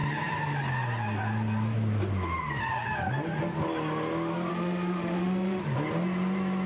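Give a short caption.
Rally car engine heard from inside the cabin, held at high revs on a straight.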